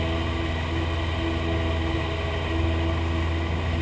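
Cessna 172P's four-cylinder Lycoming engine and propeller running steadily in flight, heard from the cockpit as an even low drone with a few steady tones above it.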